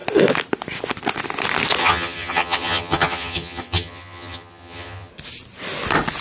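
Sheets of stiff white paper being folded, pressed and tucked together into a ddakji tile, crinkling and rustling in scattered short crackles. One sharper, louder crack comes about five and a half seconds in.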